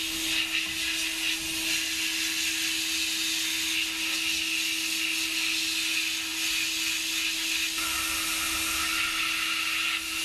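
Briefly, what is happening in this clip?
A power tool running steadily with a constant hum and hiss.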